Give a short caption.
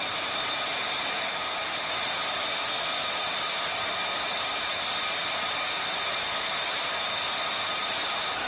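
Steady high turbine whine over a constant rushing hiss, as from an aircraft turbine running at idle.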